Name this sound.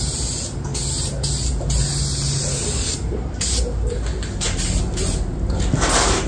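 spray can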